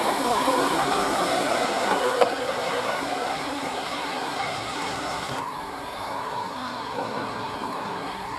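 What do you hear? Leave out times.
KiHa 47 diesel railcar train moving off and running past, its diesel engine droning low under steady wheel-and-rail running noise with thin wavering squealing tones.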